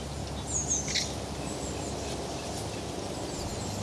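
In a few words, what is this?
birds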